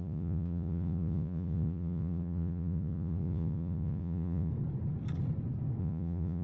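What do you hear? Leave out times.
Steady low drone of a Boeing 777-300ER cabin at cruise, the constant rush of engine and airflow noise heard from an economy seat.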